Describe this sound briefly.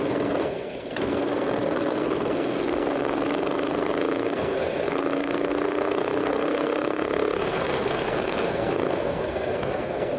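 Racing kart engine heard from onboard, idling steadily.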